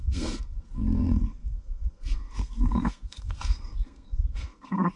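A ewe bleating low and short, three calls about two seconds apart.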